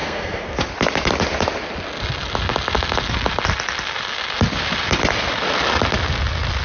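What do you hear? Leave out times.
Aerial fireworks display.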